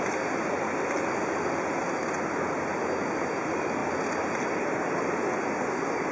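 Steady rushing noise of sea water and wind, unchanging throughout.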